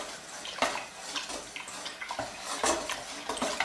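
Wooden spoon stirring warm goat's milk in a metal pot, as rennet is being mixed in. The spoon knocks and scrapes against the pot at irregular moments over the sound of the stirred milk.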